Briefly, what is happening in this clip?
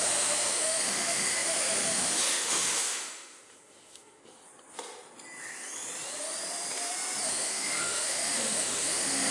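Blade Nano CP X micro collective-pitch RC helicopter's motors and rotors whining, the pitch wavering up and down with throttle.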